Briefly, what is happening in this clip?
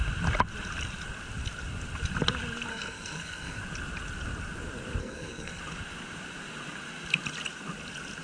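Shallow seawater lapping and sloshing around a wading angler, with wind rumbling on the microphone and a few sharp clicks as the fish and lure are handled.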